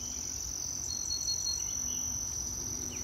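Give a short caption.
Steady high-pitched insect chorus from the summer meadow, with a few faint bird chirps over it.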